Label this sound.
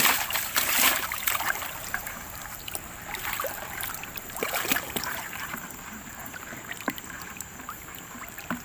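water splashing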